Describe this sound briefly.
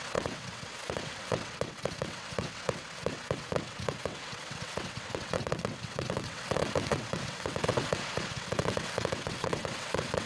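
Fireworks display.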